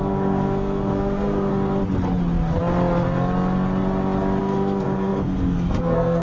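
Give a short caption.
Car engine revving hard, heard from inside the cabin while the car drifts. The revs rise and fall again and again with the throttle.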